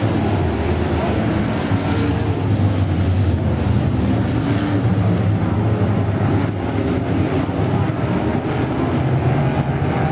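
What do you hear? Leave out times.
A field of IMCA Modified dirt-track race cars running together at racing speed, their V8 engines blending into one loud, steady din, the engine note rising and falling as the cars go through the turns.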